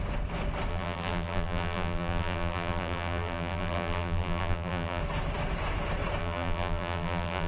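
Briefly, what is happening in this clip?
Diesel engine of a large container-handler forklift running steadily.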